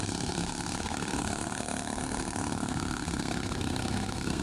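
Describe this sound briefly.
O.S. 1.20 four-stroke model engine in a Top Flite P-51 Mustang RC plane running steadily.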